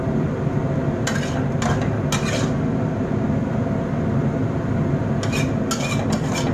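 Metal spatula scraping the bottom of a steel wok and clinking on a ceramic plate while scooping out stir-fried tomato and egg: three short scrapes about a second in, then a quicker run of scrapes near the end, over a steady low hum.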